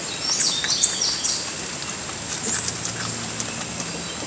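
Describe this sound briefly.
Domestic meat rabbits chewing fresh foraged leaves and grass: a steady stream of small quick crunches.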